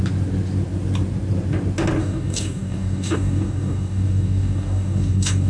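A person eating: chewing, with about half a dozen short clicks and smacks from the food and dish, over a steady low hum.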